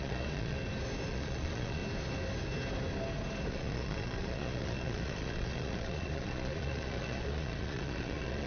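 Coal hopper cars of a CSX freight train rolling past: a steady rumble of steel wheels on rail, with faint, steady high-pitched tones over it.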